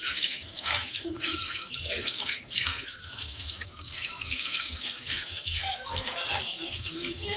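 Stream of water splashing onto a wire birdcage and the parrot inside as the bird is washed, a steady running-water hiss that cuts off abruptly near the end.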